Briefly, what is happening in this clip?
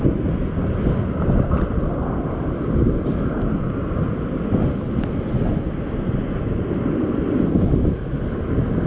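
Big, high-water whitewater rapids rushing and crashing loudly around a kayak, heard close up from the paddler's camera with water and buffeting hitting the microphone.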